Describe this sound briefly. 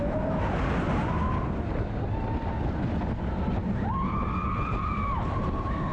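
Expedition Everest roller coaster in motion: a loud, steady rumble of the train on its track mixed with wind rushing over the microphone. Over it riders yell in long rising-and-falling whoops.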